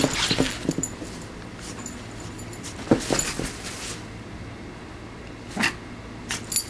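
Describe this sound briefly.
Shih tzu puppy yipping and barking in short bursts, mixed with sharp rattles and knocks of the playpen as she bounces against its walls.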